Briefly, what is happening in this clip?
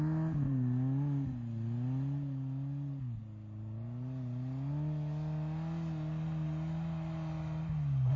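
A 1959 VW bus's air-cooled flat-four engine revving up and down under hard throttle in snow.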